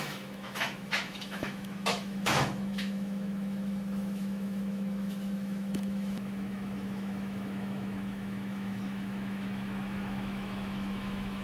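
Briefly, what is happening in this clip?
Steady low hum of room equipment.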